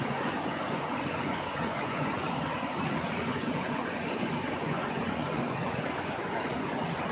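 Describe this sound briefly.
Light single-engine airplane in cruise flight, picked up by a microphone outside under the wing: a steady, loud rush of wind over the microphone with the engine's drone under it.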